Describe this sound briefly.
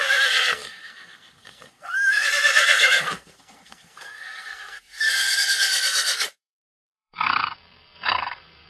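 Horses whinnying.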